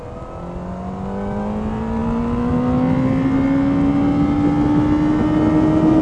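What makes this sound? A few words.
motorcycle engine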